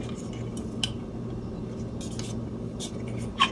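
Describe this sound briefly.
Small metallic clicks and scrapes from the brass measuring top of an antique black powder flask being turned and worked in the hand. The clicks come singly at irregular intervals.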